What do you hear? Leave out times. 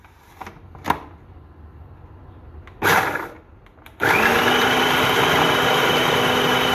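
Food processor grinding peeled garlic and ginger with coriander seeds and oil into a paste. A few clicks and a knock come as the lid and pusher are set in place.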